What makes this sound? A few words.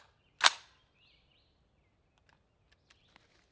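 rifle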